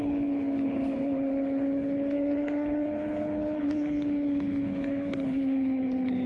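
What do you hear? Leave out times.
Motorcycle engine running under way.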